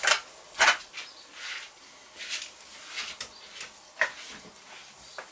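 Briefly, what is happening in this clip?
Food being handled on a kitchen counter: a few sharp knocks and clicks.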